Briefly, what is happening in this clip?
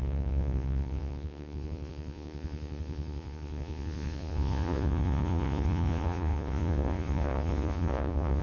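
Motorcycle running on the road.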